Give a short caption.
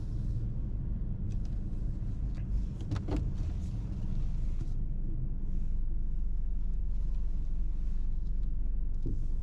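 Steady low rumble of a BMW's engine and tyres heard from inside the cabin while parking at low speed.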